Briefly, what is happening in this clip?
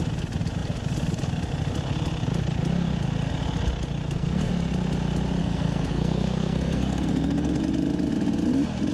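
KTM 300 two-stroke enduro bike engine running under load on a rough trail, its revs rising and falling over and over as the throttle is worked. Heard close up from the rider's own bike.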